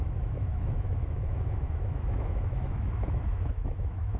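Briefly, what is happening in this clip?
Steady low wind rush buffeting the microphone of a camera on a road bicycle moving at race speed.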